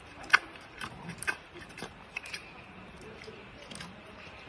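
Giant panda chewing a bamboo shoot: a run of faint, crisp crunches and clicks, closest together in the first half, the loudest about half a second in.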